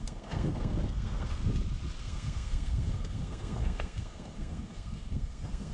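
Wind buffeting the microphone: a heavy, uneven low rumble that rises and falls, with a couple of faint clicks.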